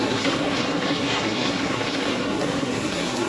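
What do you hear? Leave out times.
Roots-blown EMD 567-series two-stroke diesel locomotive engine running steadily as the locomotive travels, heard from on top of the locomotive.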